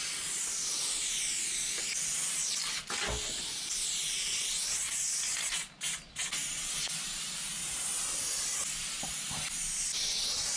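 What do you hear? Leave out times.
Aerosol spray-paint can hissing as black paint is sprayed onto a concrete wall, with the tone of the hiss shifting as the can moves.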